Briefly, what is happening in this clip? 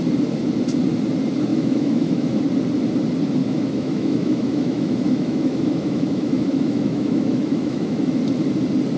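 Steady cabin roar of a Boeing 737-800 in flight, heard from a window seat over the wing: the hum of its CFM56 turbofans and the rush of air over the fuselage, unchanging throughout.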